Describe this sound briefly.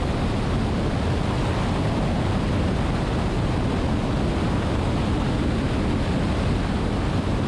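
Loud, steady rush of airflow and wind buffeting the microphone of a small airplane in flight, climbing out after takeoff.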